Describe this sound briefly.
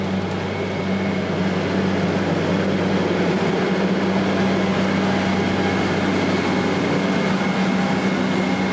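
Dewulf RA3060 self-propelled potato harvester at work, its six-cylinder Deutz diesel engine running steadily under load, with a thin steady high whine over the engine.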